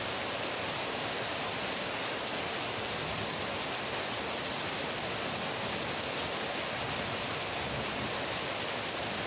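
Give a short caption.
Heavy rain falling steadily, splashing on the top of a concrete wall and a spiked iron fence: a dense, even rush of drops with no letup.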